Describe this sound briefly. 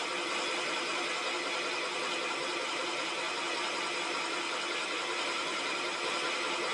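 Serdi valve seat machine's spindle running, turning a 90-degree carbide cutter that bores the cast iron out of a cylinder head's exhaust port to make the press-fit pocket for a hardened exhaust seat insert. It is a loud, steady whine that holds one pitch.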